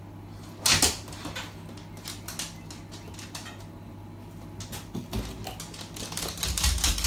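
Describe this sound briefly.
Staffordshire bull terrier pulling a stick of celery out of a fridge.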